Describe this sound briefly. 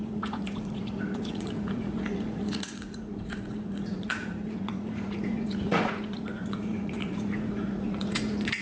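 Close-up wet eating sounds of snow crab legs in garlic butter: meat bitten and sucked from the shell.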